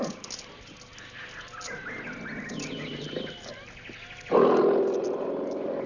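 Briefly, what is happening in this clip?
Jungle animal sounds.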